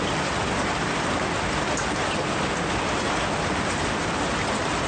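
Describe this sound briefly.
Steady rain falling, with scattered drop ticks.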